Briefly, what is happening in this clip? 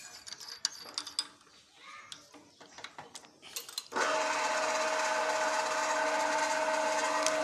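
Scattered clicks and metal knocks of hand tools being handled.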